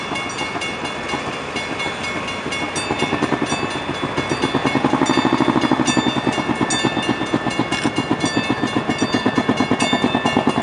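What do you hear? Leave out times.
A line of railroad speeders (track motor cars) running along street-embedded rails, their small engines putting and their steel wheels clicking on the track.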